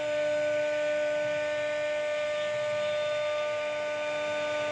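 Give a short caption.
CNC router spindle running with a steady high whine while its bit carves a relief pattern into a solid wood bed panel, with a rough cutting hiss from the bit in the wood.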